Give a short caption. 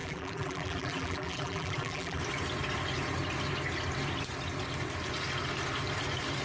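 A large fish tail deep-frying in a pan of hot oil, bubbling and sizzling steadily over a steady low hum.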